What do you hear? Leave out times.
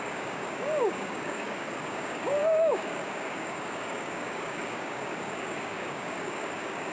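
Shallow river rapids rushing steadily over stones.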